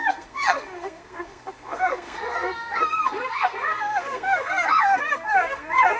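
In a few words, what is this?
puppies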